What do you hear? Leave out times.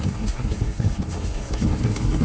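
Mountain bike rolling fast over a rough dirt trail.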